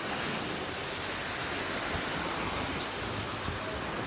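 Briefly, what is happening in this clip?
Heavy rain pouring during a thunderstorm, a steady even rushing hiss.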